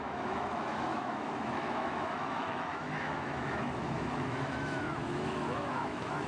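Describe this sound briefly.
Several BriscaF1 stock cars' V8 engines running together as the pack laps the track. The engine pitch rises and falls from car to car, over a continuous mass of engine noise.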